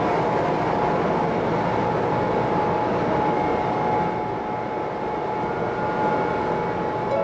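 Subway train noise at the platform: a steady rumble with a thin, high whine held throughout, and a few short higher tones stepping up near the end.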